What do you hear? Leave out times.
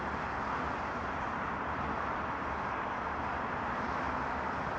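Steady wash of multi-lane highway traffic, tyre and engine noise blending together.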